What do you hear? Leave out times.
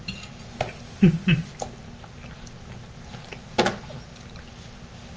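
Dinner-table sounds: a few scattered clinks and taps of cutlery on plates.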